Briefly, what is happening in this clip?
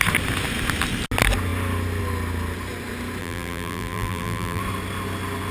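An ATV engine running steadily while riding.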